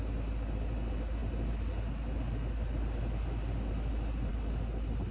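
Boat engine running steadily with a low, even drone, heard from on board.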